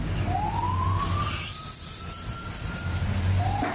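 A siren: a single tone rising slowly in pitch over about three seconds, then beginning another slow rise near the end.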